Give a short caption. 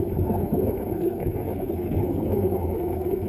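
Muffled underwater noise picked up by a camera in a waterproof housing beneath the water: a steady low rumble with almost nothing above it.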